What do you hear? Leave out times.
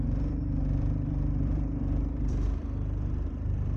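Single-deck bus engine running under way, heard from inside the rear of the cabin.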